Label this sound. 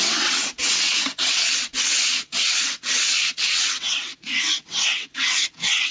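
sanding, spray can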